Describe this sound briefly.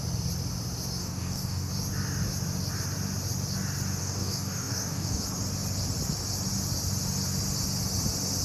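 Steady, high-pitched chorus of insects.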